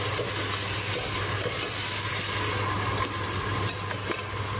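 Chopped red onions sizzling steadily as they fry in a little oil in a stainless steel pot, stirred with a metal ladle, at the stage where they are turning brown.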